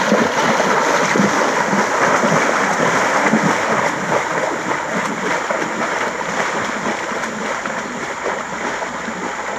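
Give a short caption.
Water splashing and sloshing as a person wades through a shallow stream.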